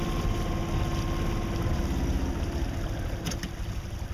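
Sailboat's auxiliary engine idling with a steady hum under wind rumble on the microphone. The hum sinks slightly and dies away about two and a half seconds in as the engine is shut down under sail.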